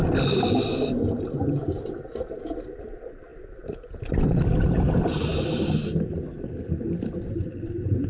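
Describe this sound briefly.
Underwater recording of a diver breathing through a scuba regulator.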